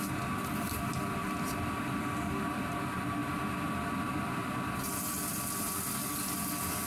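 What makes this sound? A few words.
frying pan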